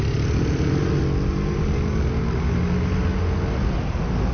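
Steady wind and road rumble on a moving action camera's microphone, with street traffic alongside; a passing vehicle's engine note falls in pitch over the first couple of seconds.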